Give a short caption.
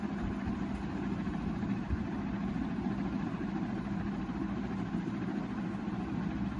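A steady low mechanical hum with a constant low tone, running evenly without change.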